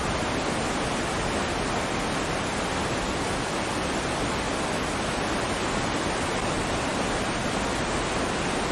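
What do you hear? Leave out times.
Steady rushing water, an even hiss and roar that does not change at all.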